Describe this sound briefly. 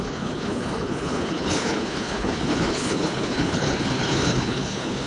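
R142 subway train pulling into an underground station.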